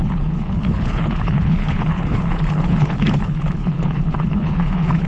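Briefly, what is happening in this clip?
Steady wind rush and low rumble on the microphone of a moving MS Energy X10 electric scooter, with a constant low hum under it.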